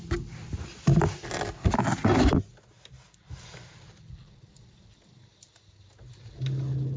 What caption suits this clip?
Sound effects > Objects / House appliances
Putting iPhone in Freezer
Hear my place my iPhone in a Samsung Freezer, and take it out again. I wanted to record the ice crackling, but then there was a pretty nice hum :).
binaural, boxed-in, buzz, buzzing, cooler, crackling, field-recording, freezer, fridge, heat-pump, hum, humming, ijskast, industrial, iPhone, iphone-13-mini, koelkast, machine, muffled, noise, noises, refrigerator